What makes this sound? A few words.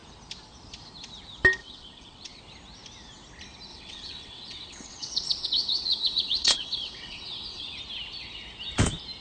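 cow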